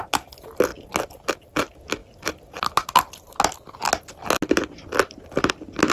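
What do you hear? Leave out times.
A person biting and chewing crunchy food.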